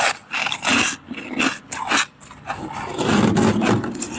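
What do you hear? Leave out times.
Thick freezer frost being scraped and crushed by hand: a dense crunching and crackling of soft ice.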